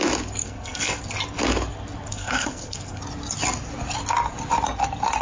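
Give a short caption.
Hard clear ice cubes crunched between the teeth: many sharp, irregular cracks in quick succession.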